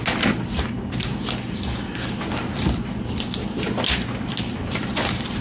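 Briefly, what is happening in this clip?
Pages of a Bible being turned and handled by hand: a few faint crinkles and soft ticks over a steady low room hum.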